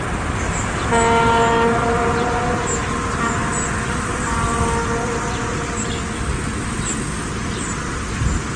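A faint train horn sounds: a held blast starting about a second in, then weaker drawn-out tones that fade over the next few seconds. Insects chirp throughout.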